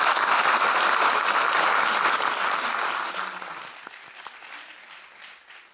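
Audience applauding at the end of a talk, steady for about three seconds, then fading away.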